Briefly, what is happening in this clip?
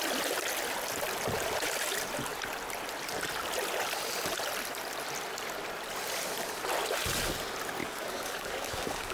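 Stream water splashing and gurgling around a bass held by the lip in the current at a kayak's side, swelling and easing as it moves.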